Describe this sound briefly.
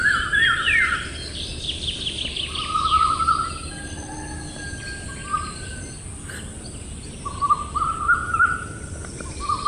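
Farm ambience.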